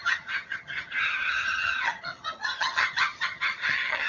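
A person's loud, high-pitched laughing and shrieking in quick stuttering bursts, with one held shriek about one and a half seconds in.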